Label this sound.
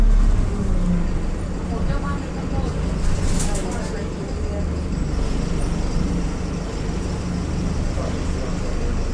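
bus engine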